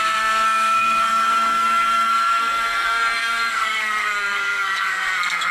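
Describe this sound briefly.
100cc two-stroke racing kart engine at race pace, heard from on board the kart.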